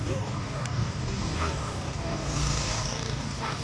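Busy market street ambience: a steady low rumble of traffic under scattered chatter of passers-by.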